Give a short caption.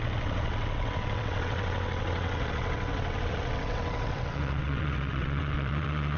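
Diesel tractor engines running under load as they pull ploughs, heard in several shots in turn. First a steady low engine note.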